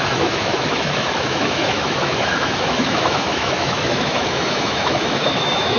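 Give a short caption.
Shallow river stream flowing steadily over rocks, a continuous, even rush of moving water.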